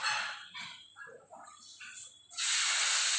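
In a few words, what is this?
sizzling batter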